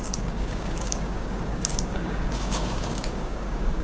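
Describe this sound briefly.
.177 steel BBs clicking as they are picked from a small plastic box and dropped one at a time into a CO2 BB pistol's stick magazine.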